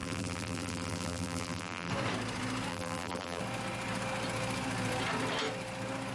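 Backhoe excavator's diesel engine running steadily under load.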